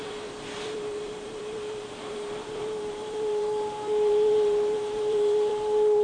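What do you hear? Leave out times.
Hand-held brass singing bowl sung by rubbing a wooden mallet around its rim: one steady ringing tone that swells slowly and wavers in loudness.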